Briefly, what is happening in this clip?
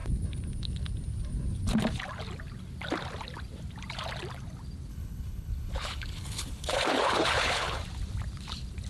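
Shallow lake water sloshing and splashing around a person wading and working a cast net.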